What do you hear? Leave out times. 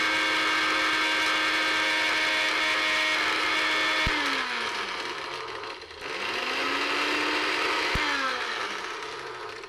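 Electric blender's motor running at high speed, grinding dry ingredients in its jar to a fine powder.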